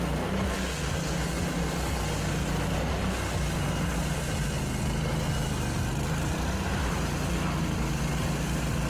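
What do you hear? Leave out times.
Laski F460 walk-behind stump grinder running steadily, its engine holding an even pitch while the cutter wheel grinds down a tree stump.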